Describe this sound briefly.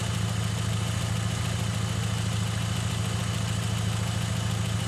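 Volkswagen New Beetle engine idling steadily with the hood open.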